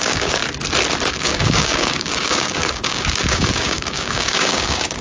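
Clear plastic packaging crinkling in irregular crackles as it is handled and opened: a cellophane sleeve around a strip of small bagged resin drills for diamond painting.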